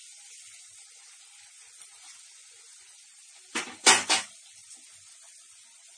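Onion paste frying in oil in a pan with a faint, steady sizzle. About three and a half seconds in, a utensil knocks and scrapes against the pan three times in quick succession.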